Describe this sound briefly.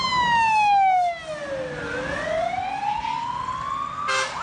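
Fire truck siren on a rural fire service pumper.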